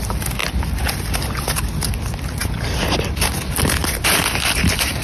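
A Labrador chewing at a thin dry branch, with one sharp snap about half a second in, then scattered crackles and crunching as it walks off through wet snow.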